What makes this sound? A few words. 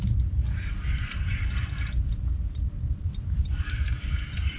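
fishing reel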